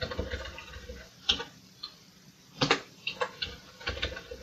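Computer keyboard keys being pressed one at a time while a line of BASIC is edited: about ten uneven clicks, the loudest about three seconds in.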